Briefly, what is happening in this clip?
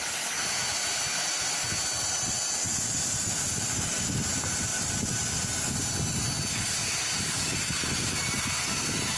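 HEMTEK ST hot-air banner hem welding machine running.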